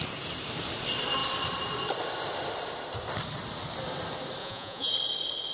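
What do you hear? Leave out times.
Futsal game in a large gym hall: the ball being kicked and bouncing on the court, several sharp knocks, with players' shoes squeaking on the floor in short high bursts.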